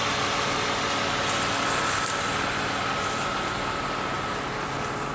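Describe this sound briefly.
A car engine idling steadily, an even hum that does not change.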